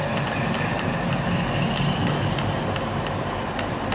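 Steady low engine rumble with a noisy hiss over it and a few faint clicks.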